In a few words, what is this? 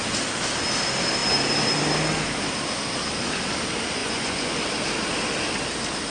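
freight train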